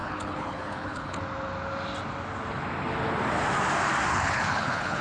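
Motorway traffic passing: steady tyre and engine noise from cars and trucks, growing louder about halfway through as a vehicle draws near.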